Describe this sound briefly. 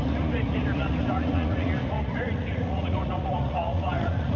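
Two Outlaw 10.5 drag race cars making a pass at full throttle, their engine pitch climbing and dropping in a run of steps as they shift gears down the strip. Later a steady lower engine note takes over as the next car sits in the lanes.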